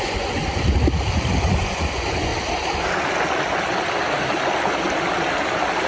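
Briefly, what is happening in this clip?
Shallow mountain stream running over stones: a steady, full rush of water.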